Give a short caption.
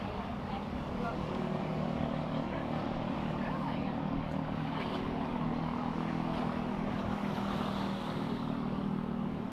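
Boat motor running under a steady wash of wind on the microphone and moving water.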